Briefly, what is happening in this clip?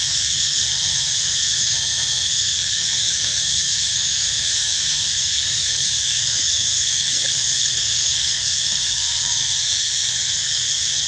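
Steady chorus of insects droning without a break in several high, unchanging bands, over a low steady rumble.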